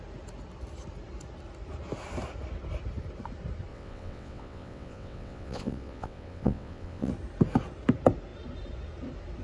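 Handling noise from unboxing a smartphone: a soft rustle of the paper sleeve, then a run of light clicks and taps about five and a half to eight and a half seconds in as the phone knocks against its cardboard box and the table, over a steady low hum.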